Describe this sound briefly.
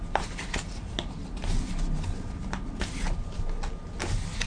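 A deck of tarot cards being shuffled by hand: a run of quick card slaps and flicks.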